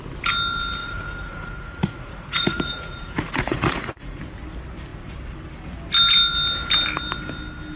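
A small dome-shaped pet call bell, the kind with a push button on top, rung four times by a kitten's paw. Each press gives a bright ding that rings on and fades, a couple of seconds apart, with a short rattling knock about halfway through.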